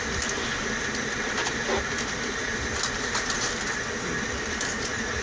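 Steady low rumble of a propane jet burner heating a 100-quart crawfish pot, with a few light rustles and clicks from a plastic bag being handled.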